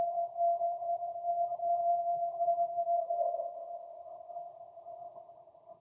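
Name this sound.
howl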